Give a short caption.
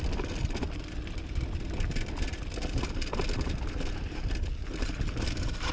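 Mountain bike descending fast over a dirt and gravel trail: a steady rumble of tyres and wind on the microphone, broken by frequent rattles and knocks as the bike jolts over bumps and stones.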